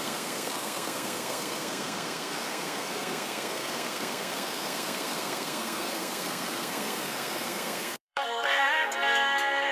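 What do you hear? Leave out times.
Cascading waterfall.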